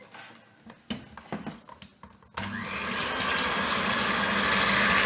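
Electric hand mixer switched on about halfway through, its beaters whisking egg whites in a ceramic bowl with a steady whirr that slowly grows louder. This is the start of beating the whites with cream of tartar and sugar to stiff peaks. Before it there are a few light knocks as the mixer is set in the bowl.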